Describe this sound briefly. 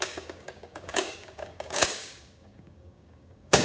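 Nerf dart blaster being fired: a string of sharp plastic snaps and clacks.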